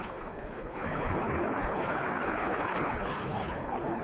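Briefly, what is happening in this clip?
Small sea waves breaking at the shoreline and washing up over the sand.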